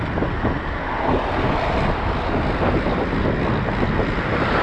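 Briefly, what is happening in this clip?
Riding noise from a mountain bike on the move: a steady rush of wind on the action camera's microphone and rolling tyres.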